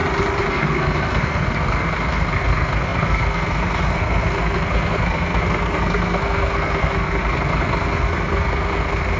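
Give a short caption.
Scania P270 truck's diesel engine idling steadily, with a steady whining tone running over it.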